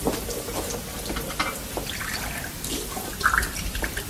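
Water splashing and dripping in a washbasin as hands are washed under the tap, with scattered small drips over a steady background hiss.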